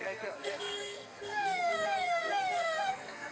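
An emergency vehicle's siren sounding over crowd talk: for about a second and a half near the middle it gives rising sweeps that each drop back abruptly, roughly two a second.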